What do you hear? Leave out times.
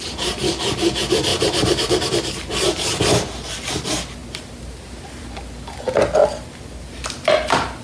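Dry drawing stick scratching and rubbing across paper in many short, quick strokes, a sketch being drawn and shaded by hand.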